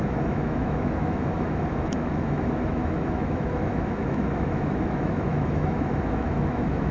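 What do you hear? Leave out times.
Shinkansen bullet train running, heard from inside the passenger cabin as a steady rumbling ride noise.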